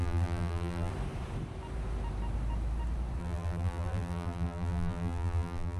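Wind buffeting the microphone of a dropped GoPro, a steady rushing noise with a heavier low gust about two seconds in.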